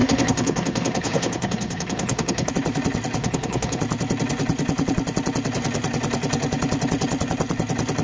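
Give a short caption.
Small metal lathe turning an aluminium bar blank while the cutting tool roughs its outside diameter down toward concentric, with a fast, even knocking and a high whine.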